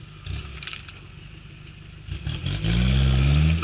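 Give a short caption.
Lifted Toyota Hilux pickup's engine revving up and down over and over as the truck crawls through deep ruts, with occasional sharp knocks.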